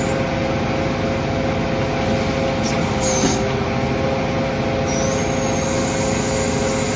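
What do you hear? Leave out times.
Palfinger truck-mounted knuckle-boom crane's hydraulic system running steadily off the truck's engine, a constant hum with a steady whine.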